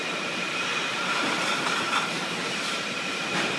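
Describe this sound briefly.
Beer bottling line running: a steady loud din of glass bottles clinking and rattling as they crowd along chain conveyors, over a steady high machine whine.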